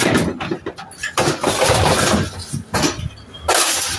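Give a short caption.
Scrap metal being pulled out of a van's metal load bed and dropped onto a pile.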